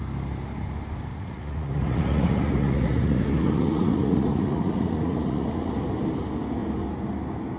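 Street traffic, with a pickup truck driving past close by: its noise swells about two seconds in, is loudest around four seconds, then slowly fades away.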